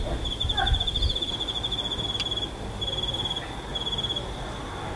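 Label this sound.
insect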